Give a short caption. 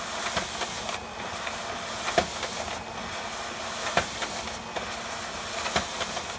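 HP ScanJet Pro 4500 fn1 document scanner's automatic document feeder running steadily.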